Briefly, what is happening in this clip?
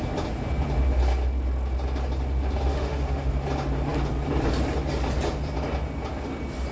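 Cabin noise inside a double-decker bus under way: a steady low engine drone and road rumble, with loose fittings rattling. A light high tick.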